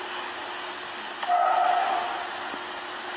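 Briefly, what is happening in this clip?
A cat video playing through a phone's small speaker.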